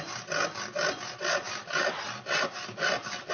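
Irwin 20-inch Universal handsaw cutting a wooden board with quick back-and-forth strokes, an even run of about four rasps a second, as the cut is started and the kerf begins to guide the blade.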